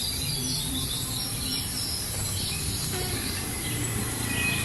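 Outdoor ambience: a low steady rumble with scattered faint bird chirps.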